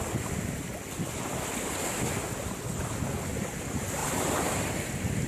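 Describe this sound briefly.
Wind buffeting the microphone over waves on the shore.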